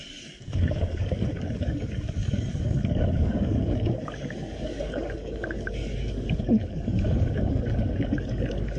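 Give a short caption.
Underwater bubbling from a scuba diver's Cressi regulator as he breathes out, heard through the camera's housing as a dense, low noise.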